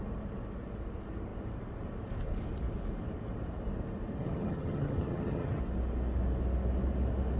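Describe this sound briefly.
Car driving on a paved road, heard from inside the cabin.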